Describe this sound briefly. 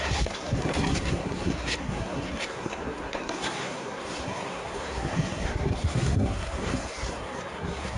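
Footsteps swishing through tall dry grass and brush, with clothing rustle and wind on the phone microphone.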